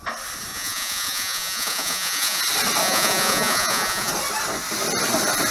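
Austerity 0-6-0 saddle tank steam locomotive moving slowly, with steam hissing from its open cylinder drain cocks. The hiss grows louder from about half a second in as the engine draws level.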